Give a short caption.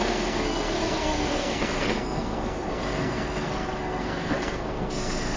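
Scania N94UA OmniCity bus heard from inside the saloon, its engine and driveline running steadily under way.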